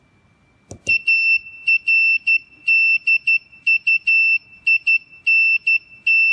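Small piezo buzzer on an Arduino Nano circuit beeping Morse code in a high steady tone: short and long beeps in groups, spelling out the word ARDUINO. A faint click comes just before the beeps start, about half a second in.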